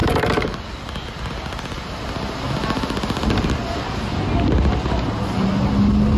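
Hong Kong double-decker tram running, with a loud, very fast clatter lasting about half a second just after the start, then steady running noise that slowly grows louder.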